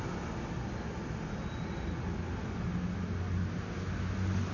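A steady low engine hum, growing louder near the end.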